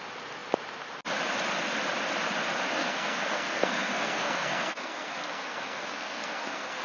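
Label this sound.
creek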